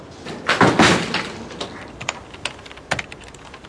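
A few sharp knocks close together about a second in, followed by lighter clicks spaced well apart and faint ticks that come closer together near the end.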